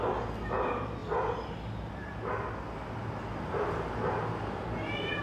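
Cats meowing in a run of short calls, with a higher, drawn-out meow about four and a half seconds in, over a steady low hum.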